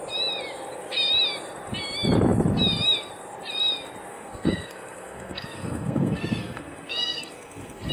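A bird calling over and over, about a dozen short rising-and-falling calls spaced under a second apart. Under it is a steady high buzz, with a few short low rumbles in between.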